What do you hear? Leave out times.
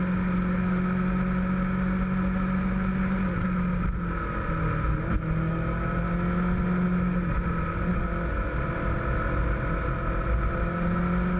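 Motorcycle engines running at road speed, a steady engine drone over low wind rumble, with rising and falling revs.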